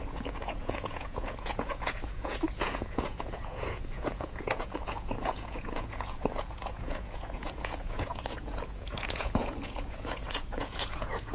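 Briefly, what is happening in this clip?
Close-miked eating: a person biting and chewing chicken curry and fried rice with an open mouth, a dense run of short irregular clicks.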